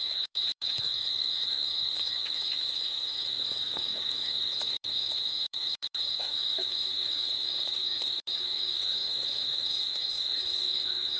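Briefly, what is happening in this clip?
Crickets trilling in a steady, high-pitched night chorus. The sound cuts out briefly many times.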